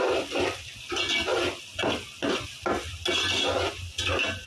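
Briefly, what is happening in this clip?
Sliced onions frying and browning in oil in an aluminium pot, stirred with a spatula.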